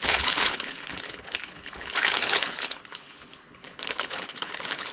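Clear plastic bag crinkling and rustling as hands pull it open and slide an instrument cluster out. It is loudest near the start and again around two seconds in, then thins to lighter crackles.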